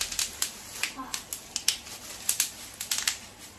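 Bubble wrap being handled and pulled from around a metal candle stand: irregular sharp crinkles and crackles of plastic.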